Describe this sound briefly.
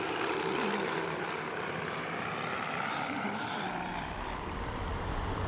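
Propeller engines of several single-engine planes flying in formation, running steadily.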